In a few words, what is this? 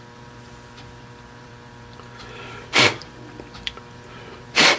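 sneeze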